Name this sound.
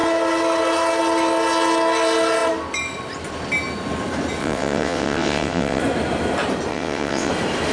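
freight train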